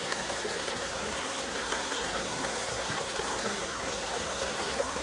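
Shallow river water flowing and splashing out of concrete culvert pipes, a steady rushing sound.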